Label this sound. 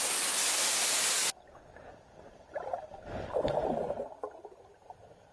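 water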